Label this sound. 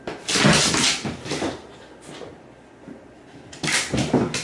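cat paws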